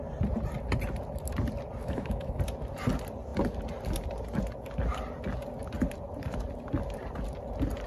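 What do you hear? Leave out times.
Footsteps and a dog's paws and claws knocking on the planks of a wooden boardwalk, over a steady hum.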